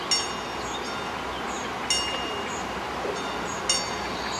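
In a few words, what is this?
crossing bell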